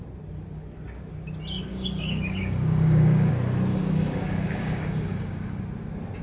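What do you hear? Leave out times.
Sooty-headed bulbuls chirping.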